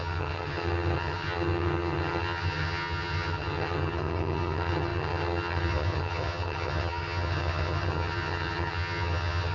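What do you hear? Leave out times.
Kartcross buggy's motorcycle-derived engine heard onboard at race pace, its pitch climbing hard and dropping again and again through gear changes and braking for corners.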